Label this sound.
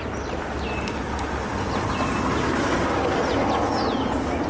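horn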